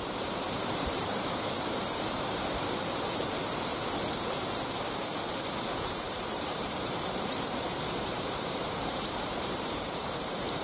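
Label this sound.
insects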